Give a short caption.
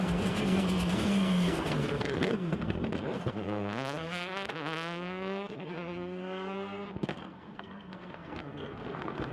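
Rally car engine, a Citroën Xsara WRC, held at high revs.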